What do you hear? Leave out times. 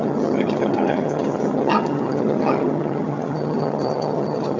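Indistinct talk from several people, with no clear words.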